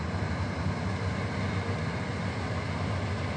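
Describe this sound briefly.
Norfolk Southern freight train's diesel locomotives pulling slowly past as the train gets under way, with a steady deep engine drone.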